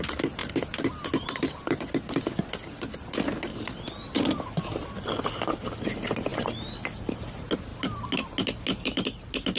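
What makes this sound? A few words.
knocking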